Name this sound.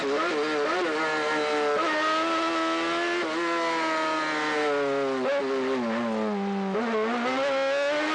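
engine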